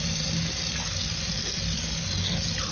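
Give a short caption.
Kitchen tap running in a steady stream into a stainless steel sink and draining through a sink strainer.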